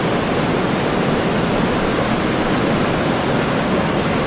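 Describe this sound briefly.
Steady rush of water from a rocky stream running over small cascades and falls.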